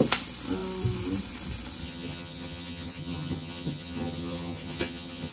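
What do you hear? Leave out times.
Broccoli frying in oil in a nonstick skillet on a gas burner: a steady, even sizzle.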